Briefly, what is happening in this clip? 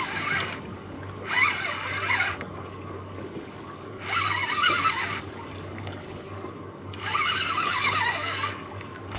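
Fishing reel being cranked in short bursts while a hooked dogfish is pumped up to the boat.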